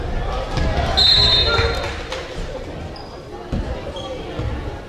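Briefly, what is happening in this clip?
Basketball dribbling on a hardwood gym floor with players' and spectators' voices echoing in the gym.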